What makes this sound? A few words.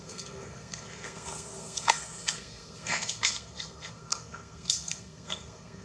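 leaves rustling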